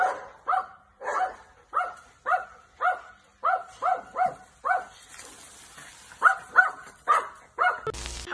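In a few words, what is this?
dog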